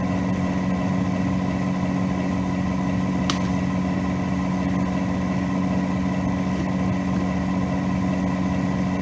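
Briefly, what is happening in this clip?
A steady mechanical hum at an even level.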